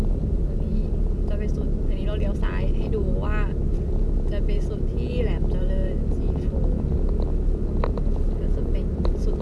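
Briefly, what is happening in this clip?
Car driving along a road, heard from inside the cabin: a steady low rumble of engine and tyres.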